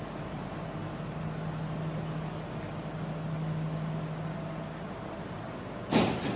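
Steady low hum inside a Jakarta MRT train car standing at a station with its doors open. About six seconds in, a sudden loud hiss lasts about half a second.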